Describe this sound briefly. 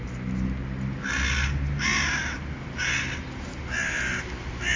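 A bird's harsh calls.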